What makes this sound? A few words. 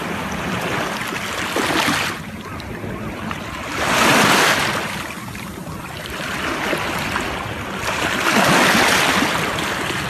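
waves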